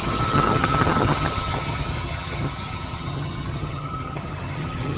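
BMW E34 525i's straight-six engine idling steadily, just started after an oil change, with a faint steady whine above the low running note.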